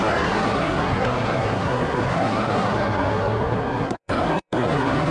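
Street traffic ambience: motor-car engines running steadily with a dense road-noise hum, broken by two brief silent gaps about four seconds in.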